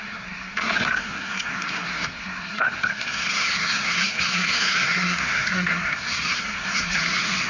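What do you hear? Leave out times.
Choppy sea water washing around a wading angler's legs.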